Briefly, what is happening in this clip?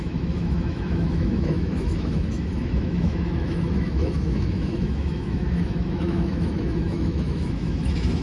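A long string of open-top coal hopper cars rolling past: a steady low rumble of steel wheels on the rails.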